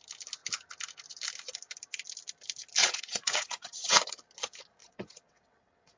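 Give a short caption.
Foil wrapper of a 2015 Select AFL Champions trading-card pack crinkling and tearing as it is opened by hand.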